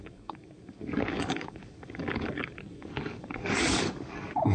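Close handling noises: irregular scrapes, rustles and clicks with short louder bursts as a freshly caught fish, a rudd or roach, is held and handled in the hands.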